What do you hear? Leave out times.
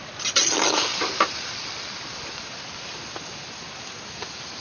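Goat blood and onions sizzling in an iron wok over a wood fire, with a perforated metal ladle stirring.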